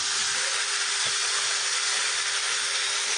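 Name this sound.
electric drill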